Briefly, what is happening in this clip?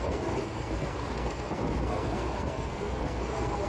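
Passenger train running, heard from inside the coach: a steady rumble of wheels on the track.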